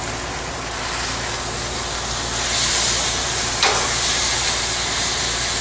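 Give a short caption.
Steady hum of a kitchen exhaust vent fan under the hiss of T-bone steaks sizzling on a hot gas grill.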